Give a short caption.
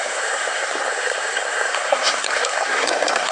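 Rainforest ambience.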